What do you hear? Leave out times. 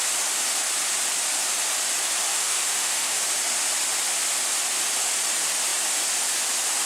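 Waterfall: a steady, even rush of falling water, mostly hiss with little low rumble.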